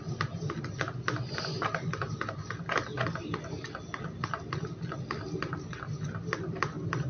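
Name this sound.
stirring spoon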